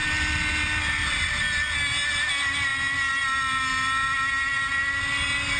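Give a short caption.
Onboard sound of a 100cc two-stroke racing kart engine running at race speed.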